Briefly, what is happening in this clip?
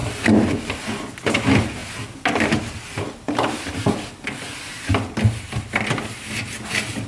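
A cloth wiping and rubbing the plastic inner liner of a Samsung refrigerator in uneven strokes, with occasional knocks against the plastic.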